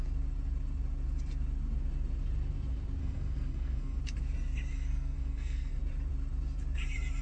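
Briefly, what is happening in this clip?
Steady low rumble of a car's engine and road noise, heard inside the cabin, with a few faint short sounds over it.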